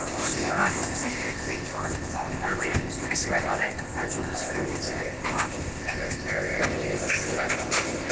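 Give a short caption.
Inside a moving double-decker bus: a steady engine and road rumble with short rattles and clicks from the bodywork and windows.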